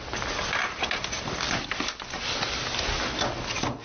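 Kayak frame hardware being handled and fitted: about five sharp clicks with light scraping and rustling as T-bolts are pushed through the cross frames and turned into place.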